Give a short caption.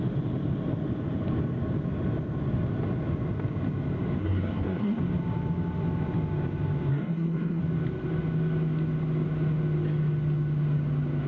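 Boeing 737-800 cabin noise during the landing rollout.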